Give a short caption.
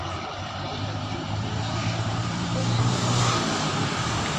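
Diesel train approaching.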